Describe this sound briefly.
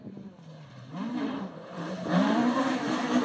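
Rally cars at full throttle on a tarmac stage.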